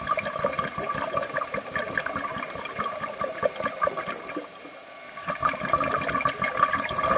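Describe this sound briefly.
Exhaled air bubbling out of a scuba diver's regulator, heard underwater.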